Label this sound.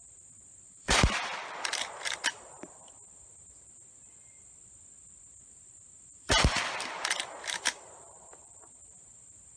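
rifle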